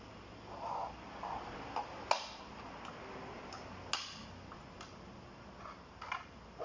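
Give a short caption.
Metal engine oil cans being punched open with a screwdriver.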